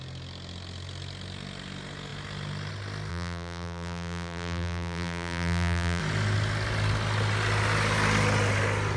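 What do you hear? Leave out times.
David Brown 1190 tractor's four-cylinder diesel engine accelerating as the tractor drives past, its engine note stepping up and down in pitch a few times.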